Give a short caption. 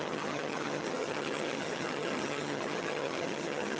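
Mixed freight train rolling past close by: a steady rumble with the wheels clacking over rail joints.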